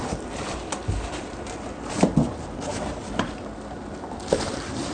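A large cardboard packing box being lifted and slid off a heavy solar inverter unit: scattered scrapes and knocks of cardboard, with crinkling of the plastic wrap underneath.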